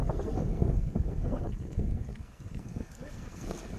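Wind buffeting the microphone, a heavy low rumble for the first two seconds that then eases. Near the end comes a brief splash of shallow floodwater as the cast net is swung out.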